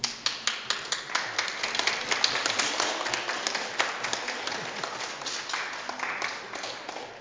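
Applause from a small crowd: many hands clapping in a dense, irregular patter that fades out near the end.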